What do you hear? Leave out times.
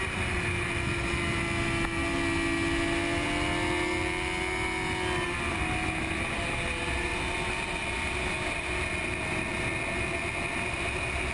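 Sport motorcycle engine heard from on board at track speed, its pitch rising and falling with the throttle through the corners, under a heavy rush of wind noise.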